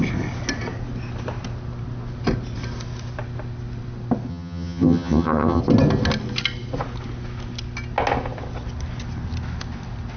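Small metal carburetor parts clicking and clinking against the aluminium carburetor body and the bench as they are handled and fitted by hand: scattered light clicks, a quick cluster a little past the middle and one more a couple of seconds later, over a steady low hum.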